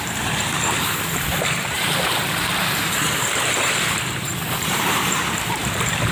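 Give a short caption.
Small surf washing on a sandy beach, rising and falling in slow swells, with wind on the microphone.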